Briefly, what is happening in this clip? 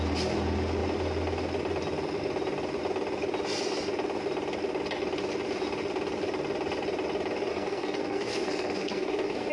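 Steady low mechanical hum.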